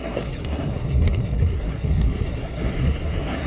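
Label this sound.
mountain bike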